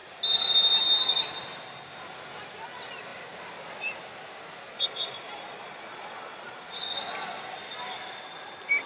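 A referee's whistle blown hard for about a second, then two shorter, fainter whistle blasts later, over the steady murmur of an arena crowd. Shouting starts near the end.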